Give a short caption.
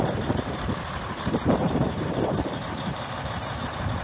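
Freightliner Coronado 122 tractor's diesel engine idling with a steady run.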